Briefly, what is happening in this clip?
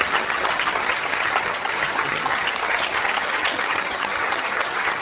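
Audience applauding.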